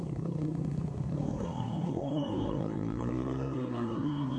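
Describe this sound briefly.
Motorcycle engine running through its loud exhaust, heard from the rider's seat in slow traffic.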